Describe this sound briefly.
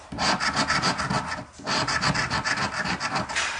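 A coin scraping the coating off a scratch-off lottery ticket in quick back-and-forth strokes.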